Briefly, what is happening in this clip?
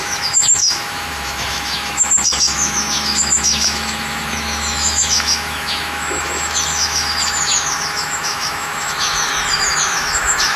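Birds chirping in quick bursts of short, high, falling chirps, repeated many times over a steady background hiss.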